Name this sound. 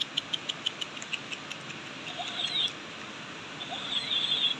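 animal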